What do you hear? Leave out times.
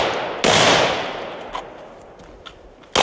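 A string of gunshots fired at an uneven pace.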